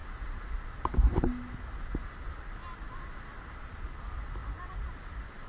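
Wind rumbling on an action camera's microphone over a steady outdoor hiss, with a few sharp knocks about a second in, the last and loudest followed by a short low hum.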